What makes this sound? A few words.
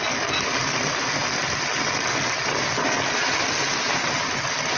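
frying pan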